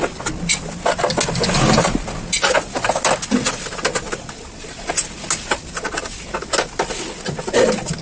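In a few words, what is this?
set-top box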